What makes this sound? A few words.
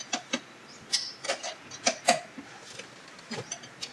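hand tools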